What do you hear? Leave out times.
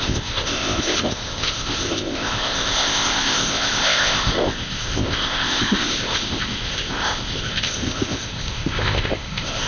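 Ford Escort RS2000 rally car's four-cylinder engine heard from inside the cabin at speed on a gravel stage, its revs rising and falling with gear changes.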